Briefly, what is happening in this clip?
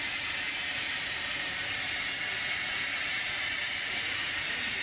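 Small narrow-gauge steam locomotive No. 9 Tallås hissing loudly and steadily with escaping steam.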